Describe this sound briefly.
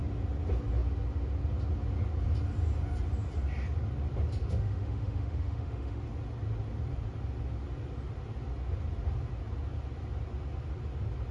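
Diesel railcar KiHa 3710 running, heard from inside the car: a steady low rumble of engine and wheels on rail.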